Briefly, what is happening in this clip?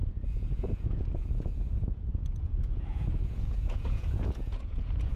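Knolly Warden Carbon mountain bike descending a rough dirt trail at speed: a continuous clatter and rattle of the bike and tyres over the ground, with wind buffeting the microphone.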